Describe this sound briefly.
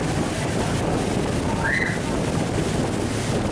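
Steady roar of Niagara Falls heard from the tour boat in the spray, with wind buffeting the microphone.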